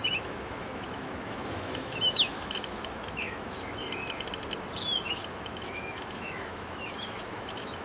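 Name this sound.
birds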